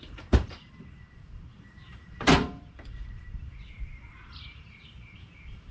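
Two sharp knocks about two seconds apart, followed by small birds chirping over a steady low outdoor rumble.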